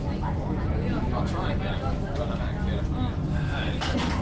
neoscenes: train to Regent Station